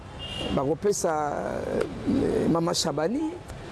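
A man speaking in short phrases with pauses: conversational speech only.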